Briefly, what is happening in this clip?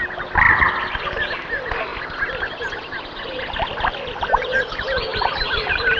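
A chorus of lakeside wildlife calls: many short, high chirps and peeps over lower rising-and-falling calls.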